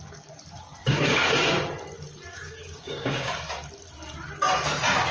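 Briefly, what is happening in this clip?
Thick fish curry simmering in an aluminium wok over a gas flame, its gravy bubbling.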